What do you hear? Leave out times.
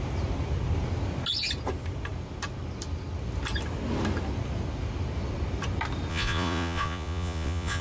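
Hand-lever metal cracking tool splitting pangi (kepayang) seed shells: a series of short, sharp cracks and clicks of shell and metal.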